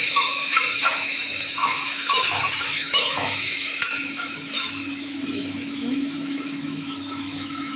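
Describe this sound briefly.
Chopped vegetables sizzling in oil in an open stainless-steel pressure cooker while a metal spoon stirs and scrapes them against the pot, with scattered clinks.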